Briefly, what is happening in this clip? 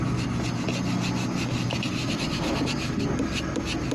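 A small brush scrubbing across the fins of a Honda CBR250RR radiator, a dry rubbing broken by many small ticks and scratches, to clear out insects and dirt lodged in it. A steady low hum runs underneath.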